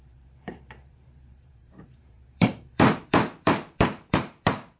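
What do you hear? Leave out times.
Hammer striking a small steel punch to drive the pin out of a bicycle chain link.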